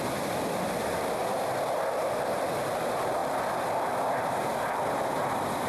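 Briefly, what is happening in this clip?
Steady engine noise of an aircraft flying overhead.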